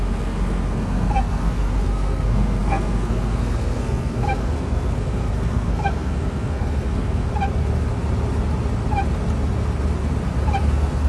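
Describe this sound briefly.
Heavy rain falling on a car and the car's running noise, heard from inside the cabin.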